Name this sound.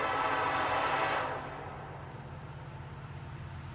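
train horn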